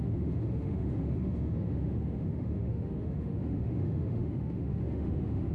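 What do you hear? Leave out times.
Inside an airliner's cabin, a steady, loud low rumble of the jet engines and rushing air during the climb after takeoff.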